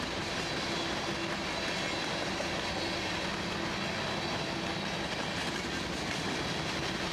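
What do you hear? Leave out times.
Norfolk Southern covered grain hopper cars rolling past close by, their steel wheels clicking steadily over the rail joints with a continuous rumble.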